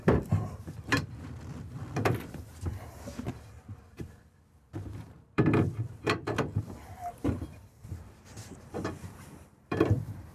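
Aluminium rails being set down into their brackets across a camper's dinette footwell to form a bed base, knocking and clattering in several bunches through the stretch.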